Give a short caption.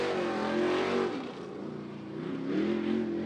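Race truck engine running hard at high revs as it laps a dirt track.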